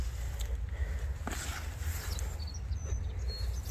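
Wind rumbling on the microphone with steps through tall grass, and a few faint, short high chirps about two to three seconds in.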